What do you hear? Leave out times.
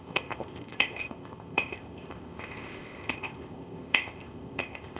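Close-up chewing and crunching of food.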